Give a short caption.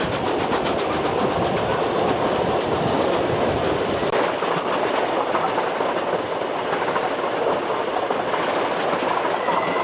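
Narrow-gauge train carriages running along the track, heard from on board: a steady rumble with wheel clatter over the rail joints.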